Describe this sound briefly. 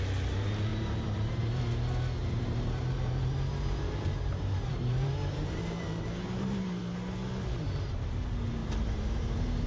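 Side-by-side UTV engine running under load while driving over sand dunes, with steady wind and drivetrain noise.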